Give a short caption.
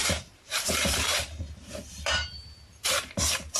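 Wire whisk scraping through a crumbly mix of muscovado sugar, flour and oil in a stainless steel bowl, in repeated rasping strokes.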